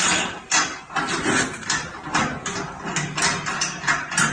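Irregular light clinks, knocks and scrapes of a steel bolt and nut being fitted by hand through the track setter's pivot-bar lock and bracket.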